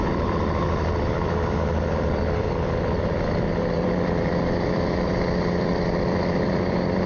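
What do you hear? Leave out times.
MAN LE280B 4x4 truck's diesel engine running steadily on the road.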